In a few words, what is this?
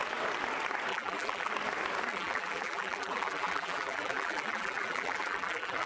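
audience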